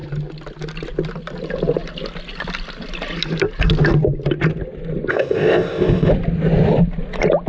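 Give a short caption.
Water sloshing and splashing around an action camera held half in, half out of the water, with many short sharp splashes over a steady low hum.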